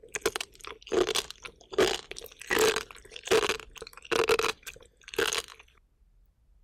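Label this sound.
chewing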